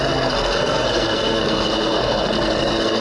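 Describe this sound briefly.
Racing go-kart's small engine, heard close up on board, pulling hard with its pitch rising along the straights and dropping as it slows for the corners, several times over.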